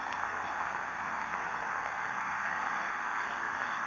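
Steady hiss of outdoor ballfield ambience on the camera microphone, even throughout with no distinct events.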